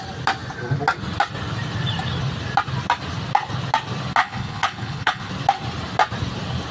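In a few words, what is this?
stone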